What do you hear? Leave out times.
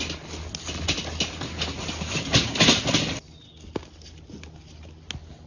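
Footsteps walking through dry fallen leaves and twigs: a steady rustle with many small cracks that runs for most of the clip and stops suddenly. It opens with a single loud knock and rustle of handling.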